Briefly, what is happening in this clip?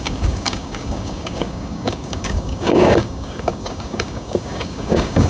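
Plastic clicks, knocks and a short scrape as a plastic power strip is handled and set into a green plastic Electraline IP54 weatherproof cable box.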